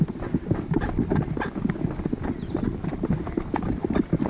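Footsteps of several people hurrying together on a hard path: a quick, irregular patter of steps.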